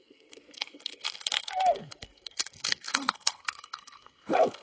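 Eggshells cracking against the rim of a ceramic bowl and being pulled apart, a run of small crackling clicks as the eggs drop in. A dog gives two short whines that fall in pitch, one about two seconds in and one near the end.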